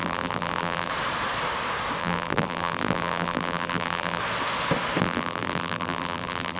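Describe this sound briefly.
Fireworks shells bursting: a series of booms and cracks in clusters, over a steady rushing background noise.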